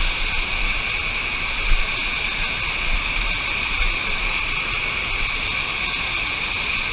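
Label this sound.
stream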